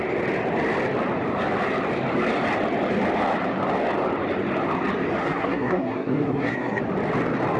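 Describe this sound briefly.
Jet aircraft flying over, a steady low rumble that slowly grows louder.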